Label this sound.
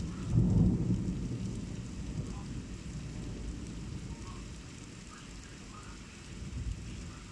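thunderstorm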